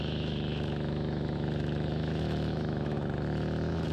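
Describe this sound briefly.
Echo SRM-225 two-stroke string trimmer running at steady high speed, its line cutting grass.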